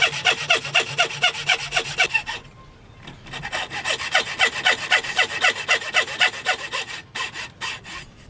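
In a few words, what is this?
hand saw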